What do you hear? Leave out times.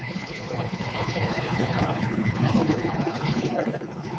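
Street and traffic noise with vehicle engines running, swelling louder a couple of times.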